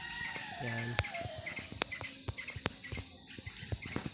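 A rooster crowing once, a single long crow that rises and then falls away about one and a half seconds in. Steady high insect trilling runs underneath, with a few sharp clicks.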